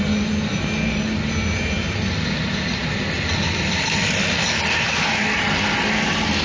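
Toy steam train running on plastic track: a clicking, rattling run that grows louder as the locomotive and tank car pass close by, about three and a half to five and a half seconds in, over a steady low hum.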